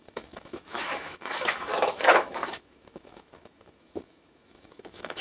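Paper rustling as the large glossy pages of a wall calendar are handled and turned over, with a longer rustle in the first half and a single light tick about four seconds in.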